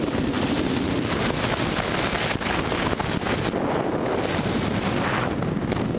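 Steady wind rushing over the microphone of a car-roof camera at highway speed, with road rumble underneath.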